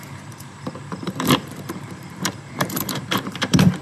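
A ring of keys jangling and clicking at a door's deadbolt lock as it is unlocked, the clicks coming more often toward the end, with one heavier clunk near the end.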